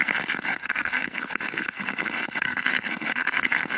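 Spirit box radio scanner sweeping through stations: a steady hiss of static through its small speaker, chopped by rapid clicks as it jumps from channel to channel.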